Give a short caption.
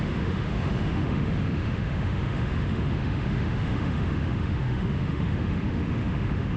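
Suzuki V-Strom 1000 motorcycle cruising at a steady speed: a constant rush of wind on the microphone with engine and road noise beneath it.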